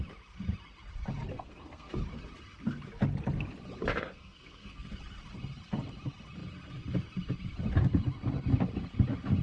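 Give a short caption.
Small fishing boat at sea: water slapping against the hull in irregular low thumps, over a faint steady hum.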